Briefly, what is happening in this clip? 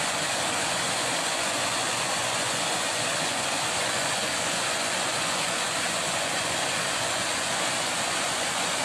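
Steady rush of water from a small weir waterfall pouring into a pool.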